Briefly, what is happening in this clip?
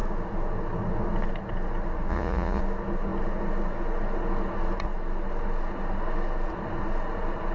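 Car engine running at steady revs with road rumble as the car is driven along.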